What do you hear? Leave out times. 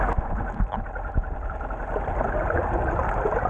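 Muffled water sloshing and rushing against a GoPro in its waterproof housing underwater.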